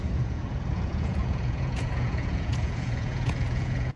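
Steady low mechanical drone of a running engine or machine, with a few faint clicks over it; it stops abruptly near the end.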